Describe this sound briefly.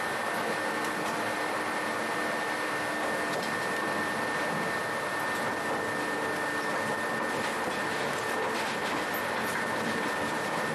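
Inside a JNR 117-series electric train under way: the whine of the DC traction motors and gears over steady rolling noise.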